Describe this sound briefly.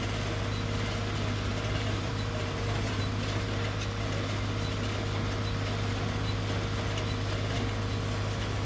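Tractor engine running steadily under load, pulling a John Deere 327 small square baler that is baling hay, with the baler's mechanism running along with it.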